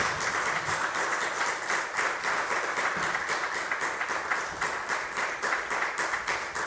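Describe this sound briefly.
Congregation applauding.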